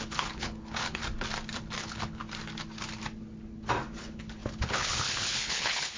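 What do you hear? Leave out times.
Aluminium foil crinkling and crackling as it is pressed and crimped around the rim of a disposable aluminium pan.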